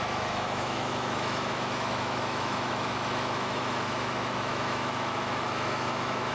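Portable petrol generator engine running steadily under load, powering a soft-serve ice cream machine: a constant, unchanging engine hum.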